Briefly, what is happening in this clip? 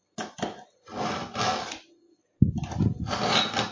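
Steel kitchen knife blade pulled again and again through a BAUM ZINDECH ZRT-400 manual pull-through sharpener.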